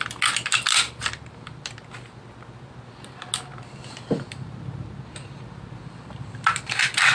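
Hard clicks and clacks of an AW HX2001 Hi-Capa airsoft gas pistol's slide being worked by hand as the pistol is field-stripped. There are two loud clacks about half a second and a second in, a few faint ticks, and a quick cluster of clicks near the end.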